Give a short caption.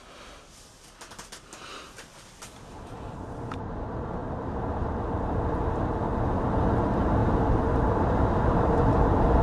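Steady road noise of a car driving, heard from inside the cabin.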